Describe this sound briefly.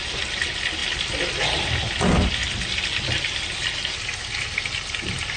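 Two beef steaks sizzling in oil in a frying pan, a steady crackle.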